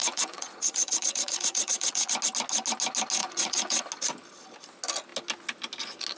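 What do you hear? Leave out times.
Hand tool rasping and scraping along a hickory hammer handle clamped in a vise, shaping it into facets.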